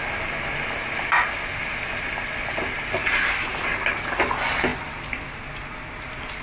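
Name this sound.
stirring pot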